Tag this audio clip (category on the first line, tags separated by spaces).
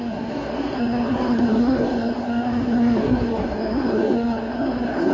Sound effects > Vehicles
tram Tampere moderate-speed embedded-track passing-by